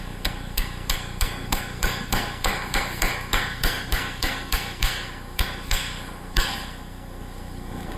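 A mallet tapping the inserter of a Knee FiberTak suture anchor, driving the anchor into bone: about twenty sharp strikes, roughly three a second, each with a short ring. A few are spaced more widely near the end, and the last strike is the loudest.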